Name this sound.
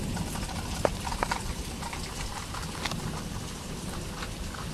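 rain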